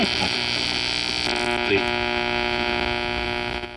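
Riptunes RACR-510BTS boombox's AM radio being tuned: a faint voice at first, then a steady humming whine of interference that shifts pitch about halfway and fades out near the end, as the radio picks up little.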